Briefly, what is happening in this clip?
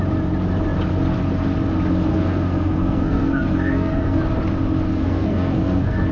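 Outboard motor running steadily at cruising speed, driving an aluminum boat across a lake, with water rushing along the hull. A few faint high wavering notes sound above it.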